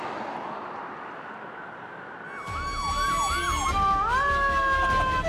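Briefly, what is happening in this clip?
Fire engine sirens on a code 3 response: several siren tones overlapping, rising and falling in long wails.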